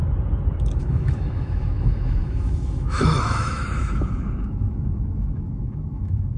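Infiniti G37's VQ37 V6 engine and road noise heard from inside the cabin, a steady low rumble that eases off towards the end. A brief falling whoosh comes about three seconds in.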